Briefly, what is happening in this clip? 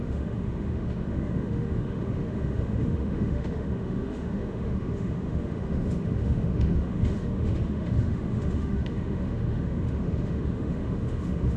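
Car driving slowly, heard from inside the cabin: a steady low rumble of engine and tyre noise, with a few faint ticks.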